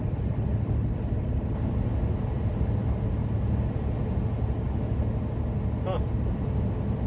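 Inside a semi truck's cab at highway speed: the steady low drone of the diesel engine and road noise.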